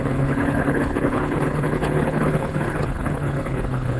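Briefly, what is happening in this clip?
Car engine and road noise heard through a dash camera in a moving car, with a steady low hum.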